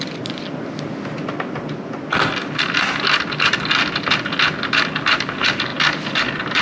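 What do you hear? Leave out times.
Small screwdriver driving the little screws back into a laptop's chassis.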